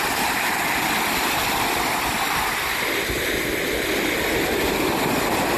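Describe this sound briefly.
Small sea waves breaking and washing up over sand.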